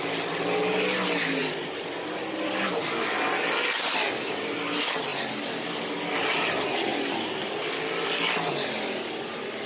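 A pack of sprint cars' V8 engines at racing speed, the engine pitch rising and falling as the cars pass one after another, several times.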